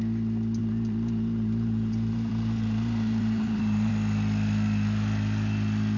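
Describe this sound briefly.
A steady low engine hum, holding one pitch throughout.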